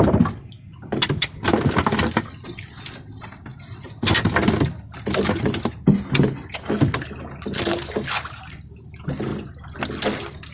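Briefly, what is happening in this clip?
Water splashing and lapping against the side of a small outrigger fishing boat, with irregular sharp knocks and handling noises as a handline is worked over the gunwale.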